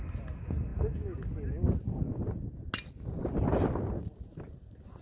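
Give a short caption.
Voices of players and spectators shouting and calling out across an outdoor baseball field, in several spells.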